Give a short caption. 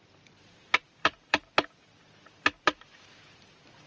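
A carving blade chopping into a block of wood, each stroke a sharp crack.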